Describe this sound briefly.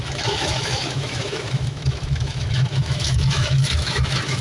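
Inside a car driving through heavy rain: a steady low engine and road hum under the even hiss of rain on the windscreen and bodywork.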